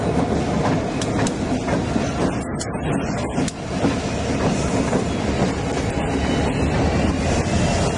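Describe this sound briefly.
A string of Union Pacific diesel-electric freight locomotives passing close by: engines running loud and steady, with the rumble and clatter of the wheels on the rails.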